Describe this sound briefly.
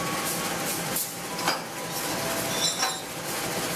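Steady running noise of an idling diesel locomotive standing at the platform, with scattered metallic clinks and knocks as a shunting worker handles the coupling between the locomotive and a passenger car.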